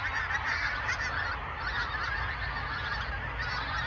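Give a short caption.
A large flock of pink-footed geese calling in flight overhead: a continuous chorus of many overlapping calls.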